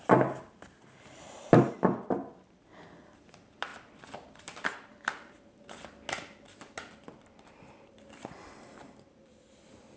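A deck of oracle cards being shuffled by hand: two loud rustling bursts in the first couple of seconds, then a run of sharp card taps and flicks that grows quieter towards the end.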